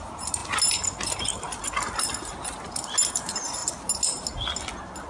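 A St Bernard puppy and a black Labrador moving about on a grass lawn, with a scattered run of light, high clicks and jingles from about a half to four and a half seconds in.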